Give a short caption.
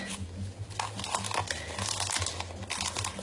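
Gloved fingers rubbing and squeezing damp glitter in a container: irregular gritty rustling and crackling, with small clicks throughout.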